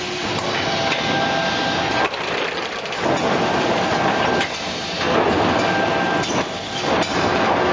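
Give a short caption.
Bag palletizer machinery running: a steady mechanical rattle and hiss with a few faint steady tones, easing off briefly a few times.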